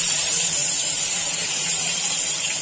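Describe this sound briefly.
Flour-coated Bombay duck (bombil) fish shallow-frying in hot oil in a pan.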